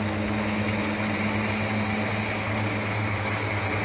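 Aircraft engine drone, steady and unbroken, with a low hum under a broad rushing noise.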